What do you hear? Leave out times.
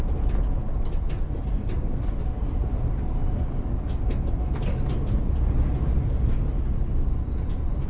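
Cab of a VDL city bus driving at speed: a steady low rumble of road and drive noise, dotted with many small sharp ticks.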